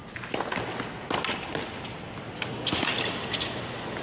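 Tennis ball struck by rackets and bouncing on a hard court during a point: a serve and then rally strokes, sharp hits about half a second to a second apart.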